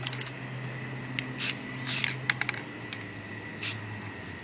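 Aerosol spray-paint can sprayed in a series of short hissing bursts, some brief taps and some a little longer, laying camouflage paint on a rifle through netting.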